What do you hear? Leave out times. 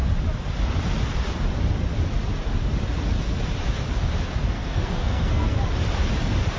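Wind buffeting the microphone over the steady wash of the open sea, a low rumbling noise that swells and eases slightly without any distinct events.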